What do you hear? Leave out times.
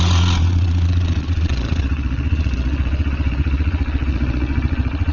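Yamaha ATV's single-cylinder four-stroke engine.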